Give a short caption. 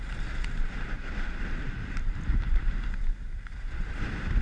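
Salomon Rocker II skis scraping over groomed snow in a run of turns.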